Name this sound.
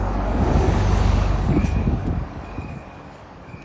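bus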